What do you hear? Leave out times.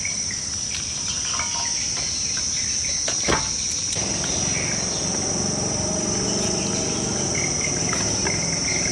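Insects droning steadily at a high pitch.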